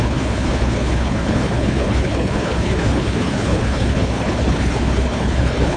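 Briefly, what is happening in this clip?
Steady, loud engine-room machinery noise from a ship's MAN ME-GI two-stroke dual-fuel main engine and surrounding machinery running, a continuous deep hum under an even roar with no change.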